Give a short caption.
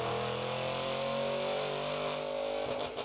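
Cadillac Escalade's V8 exhaust during a chassis-dyno pull.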